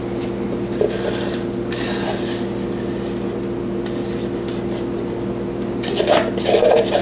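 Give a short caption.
A spatula scraping soap batter out of a plastic pitcher, in a few rough strokes.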